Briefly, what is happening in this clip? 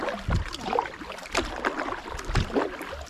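Kayak paddle strokes in water.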